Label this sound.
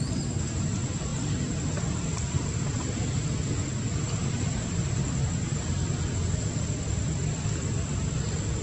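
ambient noise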